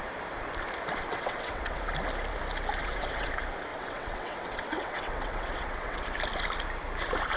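River current rushing steadily, with scattered small splashes from a hooked fish thrashing at the surface, thickest near the end.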